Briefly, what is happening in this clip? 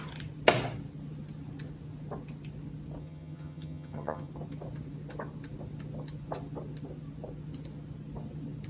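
Glossy magazine pages handled and turned on a wooden table.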